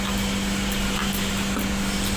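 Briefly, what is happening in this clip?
A person eating rice by hand, with many small irregular clicks and smacks of chewing and handling food, a few of them louder. Underneath is a steady low hum.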